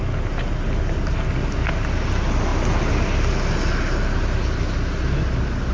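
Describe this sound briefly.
A vehicle engine idling steadily, a low rumble under an even hiss.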